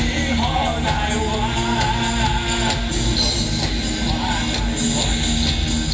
Ketagalan Boulevard, Taipei - anti-nuclear protester
rock band The Chairman, Zoom H4n+ Soundman OKM II